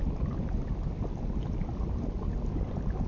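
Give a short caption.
Steady low rushing and gurgling of water in an aquarium tank, an even, unbroken noise with no distinct pitch.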